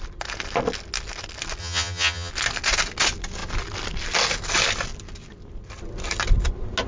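Clear plastic zip-top bag crinkling and rustling as it is handled and opened, with a mass of costume jewelry shifting and clattering as it is tipped out into a plastic storage bin. The crackle is dense for most of the time, then thins to a few light clicks near the end.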